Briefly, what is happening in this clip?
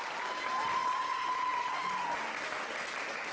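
Audience applauding.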